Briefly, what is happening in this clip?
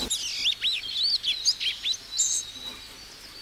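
Clicks and light clatter of a stainless steel mesh grill rack being set on a gas camping stove, over a steady background hum.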